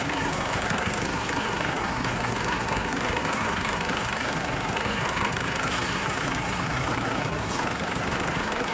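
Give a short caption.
Compact tractor's engine running steadily.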